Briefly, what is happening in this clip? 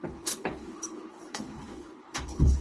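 Wooden rolling pin rolling out a thin round of maida dough on a countertop: a rubbing roll back and forth with light knocks as the pin is set down and turned.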